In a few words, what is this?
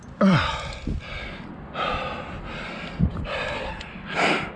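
breathing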